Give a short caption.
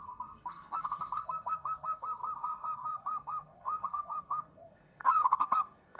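Zebra dove (Javanese perkutut) cooing.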